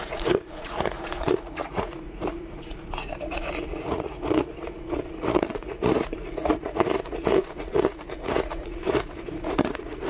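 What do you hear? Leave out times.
Chunks of frozen blue-coloured ice being bitten and chewed: a dense run of crisp cracks and crunches in the mouth, coming in bursts with each mouthful.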